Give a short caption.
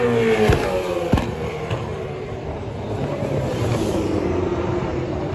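V8 touring race cars running on the circuit.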